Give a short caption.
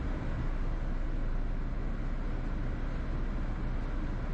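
City bus running along the road: a steady low drone of engine and road noise.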